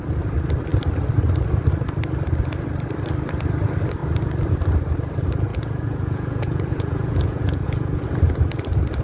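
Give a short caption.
Motorbike engine running steadily on the move, a low rumble with a faint steady hum above it, and frequent small crackling clicks over it.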